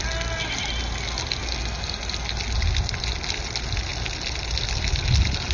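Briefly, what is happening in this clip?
Piglets and a sow chewing and slurping a watermelon, a steady wet crunching. There are about four short bleat-like animal calls.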